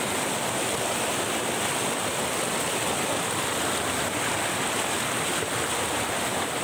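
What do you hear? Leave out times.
Mountain stream rushing over rocks and small waterfalls: a loud, steady rush of water with no break.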